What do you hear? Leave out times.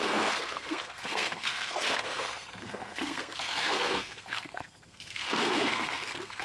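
Muddy water being bailed out of a ditch with a plastic bucket.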